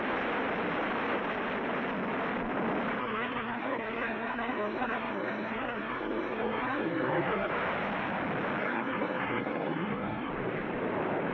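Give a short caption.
Hawker Siddeley Harrier's Rolls-Royce Pegasus vectored-thrust turbofan, a loud, steady jet noise as the aircraft hovers on its nozzles.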